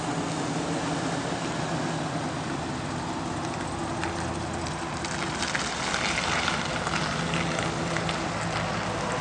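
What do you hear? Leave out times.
The 2010 Chevrolet Silverado 2500HD's 6.0-litre gasoline V8 running.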